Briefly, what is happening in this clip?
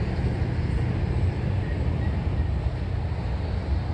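Union Pacific passenger train cars rolling past at close range over a girder bridge: a steady rumble of steel wheels on the rails.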